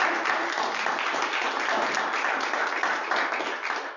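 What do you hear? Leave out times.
Audience applauding.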